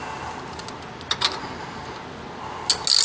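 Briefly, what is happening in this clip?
Ratchet wrench tightening the nut on a vacuum-truck pre-filter's filter retainer plate.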